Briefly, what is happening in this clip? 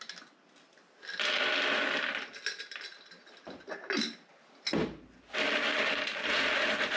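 Dried alder cones and seeds rattling and scraping in a wooden tray as they are stirred and shaken by hand to loosen the seeds.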